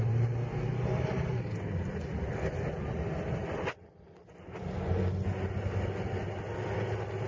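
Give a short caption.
Steady engine and road noise inside a VAZ-2120 Nadezhda minivan driving on asphalt on Forward Professional 139 mud-terrain tyres, with no marked hum from the tread.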